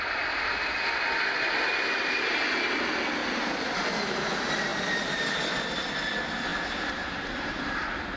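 Boeing 747-400 freighter's four jet engines at takeoff thrust as it climbs away just after liftoff: a loud, steady rumble with high whining tones slowly falling in pitch.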